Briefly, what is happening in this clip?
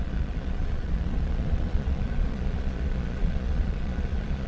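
An old Ford with a double-clutched manual gearbox, running steadily at cruising speed with road noise.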